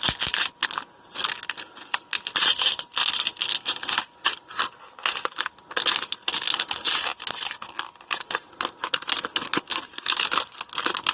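Foil wrapper of a 2003 Donruss Diamond Kings baseball card pack crinkling and tearing as it is peeled open by hand, a run of irregular crackles and rustles.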